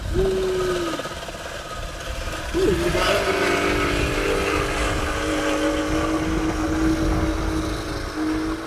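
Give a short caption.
A boat engine fires briefly.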